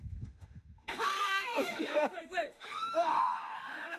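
A man gives a loud, high-pitched scream starting about a second in, as his ear is bitten, then more shrill cries and laughing near the end.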